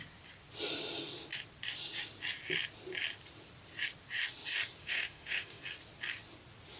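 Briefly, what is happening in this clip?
Ever Ready single-edge safety razor scraping through lathered beard stubble: quiet, dry, raspy scratches in short, quick strokes, one after another in runs.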